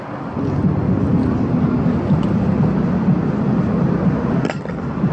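Road traffic: cars passing close by, a steady rumble of engines and tyres on the road that swells about half a second in. A short sharp tick sounds about four and a half seconds in.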